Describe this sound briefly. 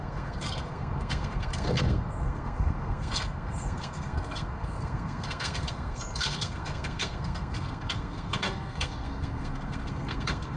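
Ground squirrel feeding on walnuts and sunflower seeds from a plate close to the microphone: irregular sharp clicks and crunches of its eating, some louder than others, over a low steady rumble.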